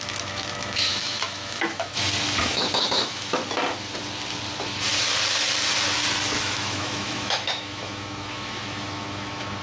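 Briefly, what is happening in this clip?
Stir-frying in a wok: a metal ladle clanks and scrapes against the wok.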